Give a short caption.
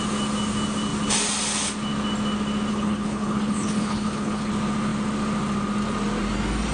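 City transit bus idling at the curb.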